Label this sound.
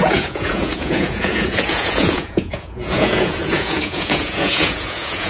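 plastic packaging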